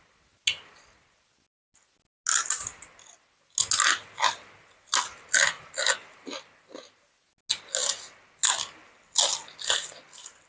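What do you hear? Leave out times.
Crunchy food being bitten and chewed close to the microphone: a few faint clicks.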